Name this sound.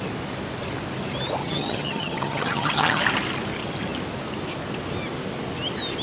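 lapping water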